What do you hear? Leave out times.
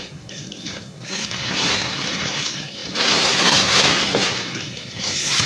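Mylar foil balloon crinkling and rustling in the hands while it is pumped up through its valve with a plastic hand pump.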